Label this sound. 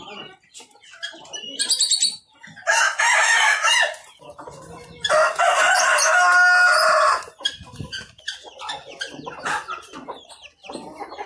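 chicken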